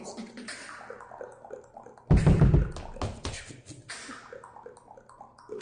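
Beatboxing: a dense run of mouth clicks, snares and hissing textures, with a very loud deep vocal bass hit about two seconds in, right after the announced drop.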